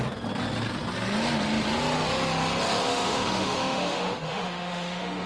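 Monster truck engine revving as the truck is driven around to warm it up, its pitch climbing about one and a half seconds in and then holding high.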